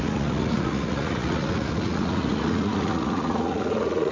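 Several motorcycle engines, mostly big Harley-Davidson V-twins, rumbling at low speed as the bikes ride slowly past close by. About three seconds in, one engine's note comes through more clearly as a bike pulls past near the microphone.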